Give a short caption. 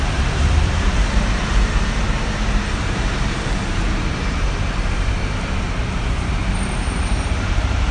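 City street traffic.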